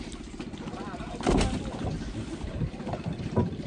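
Fishing boat's engine running with a steady low throb, and a loud thud about one and a half seconds in as a tuna is dropped onto the deck; a lighter knock follows near the end.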